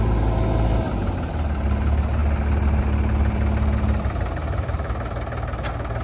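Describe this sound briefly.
Diesel engines of a JCB 3DX backhoe loader and a Mahindra 295 DI Turbo tractor running steadily.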